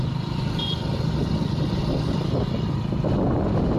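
Motorcycle riding along at a steady pace, its engine running under a low, even rumble of wind buffeting the microphone.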